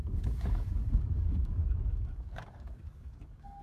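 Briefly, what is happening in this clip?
A Range Rover driving briskly over a rough gravel track, heard from inside the cabin.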